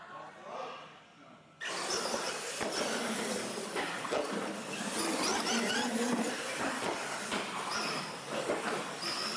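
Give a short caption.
Radio-controlled monster trucks racing side by side on a concrete floor.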